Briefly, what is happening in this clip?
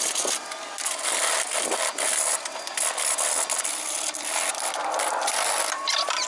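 A gloved hand rubbing and scrubbing the hub of an old 1948 Willys truck steering wheel with a cloth, in irregular scraping strokes, cleaning it up to take paint.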